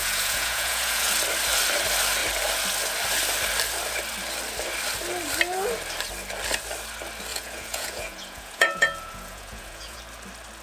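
Vinegar sizzling as it hits a hot pot of melted butter and sugar, stirred with a wooden spoon. The sizzle is loudest at first and dies down. Near the end there are a sharp knock and a short ring of the metal pot, then a lighter knock.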